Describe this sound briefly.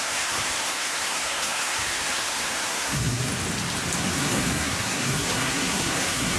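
Steady heavy rain falling.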